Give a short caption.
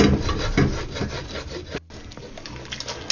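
Wooden spoon scraping and stirring sliced mushrooms across the bottom of a metal pot as they sweat down, a dry rasping scrape.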